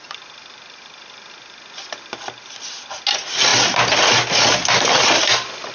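Scoring tool drawn along the rail of a paper scoring board, pressing a fold line into card stock: a scraping run of about two seconds, about halfway in, with a few sharp clicks. Faint paper rustles come before it.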